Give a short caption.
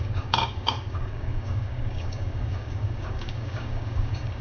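A ladle stirring thick soup in a stainless steel stockpot.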